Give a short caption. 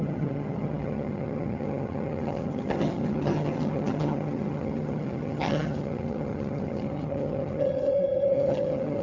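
A tram running along street track.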